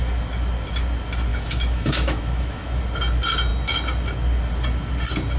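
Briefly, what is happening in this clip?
Small metal bolts clicking and clinking against the tubular metal legs and bracket of a patio table as they are handled and threaded in by hand: scattered light taps and clinks at irregular times, over a steady low hum.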